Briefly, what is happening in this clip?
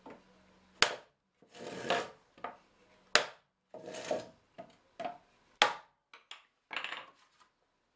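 Hammer blows on a hoop driver, knocking the hoops tight onto a small handmade cherry-wood barrel.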